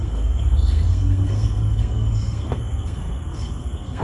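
Steady high-pitched chorus of tropical forest insects, several tones droning without a break, over a low rumble on the microphone and a few faint ticks.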